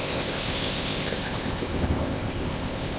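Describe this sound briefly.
Steady hiss of background noise, brightest in the high range.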